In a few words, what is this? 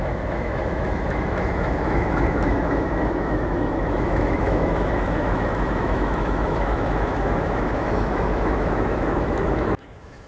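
train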